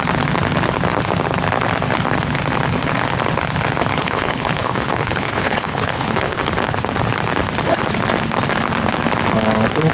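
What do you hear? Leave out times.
Heavy rain falling in a dense, steady patter.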